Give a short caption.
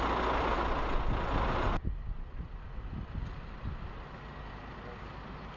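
Towed field howitzers firing.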